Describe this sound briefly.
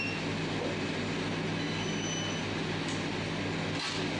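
Steady hum of an electric pedestal fan, with short high beeps from a card payment terminal's keypad.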